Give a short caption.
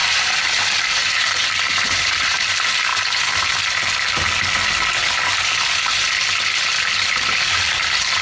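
Battered salt cod (baccalà) pieces deep-frying in a pot of hot oil: a steady, dense sizzle full of fine crackles.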